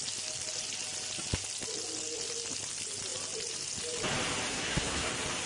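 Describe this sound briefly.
Chopped onions and dried red chillies sizzling as they fry in oil in a pan.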